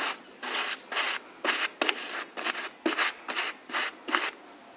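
Quick, irregular hand strokes scraping over a vehicle body panel, about two or three short rasps a second.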